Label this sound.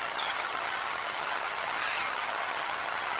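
outdoor ambience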